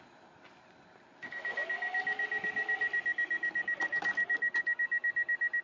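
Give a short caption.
Door-closing warning beeper on a Greater Anglia Class 755 train.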